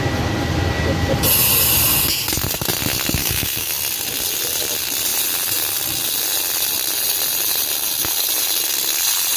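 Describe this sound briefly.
MIG welding arc from a Hồng Ký MIG 350 Pro with a separate wire feeder, running solid 1.2 mm wire under shielding gas.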